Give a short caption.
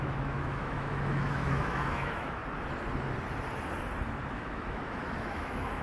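Steady road traffic: cars passing on a wide multi-lane road.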